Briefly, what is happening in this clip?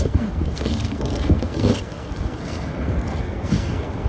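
Wind rumbling on the microphone, with scattered knocks and clunks of gear being handled on rafted-up plastic kayaks while a motor is fitted.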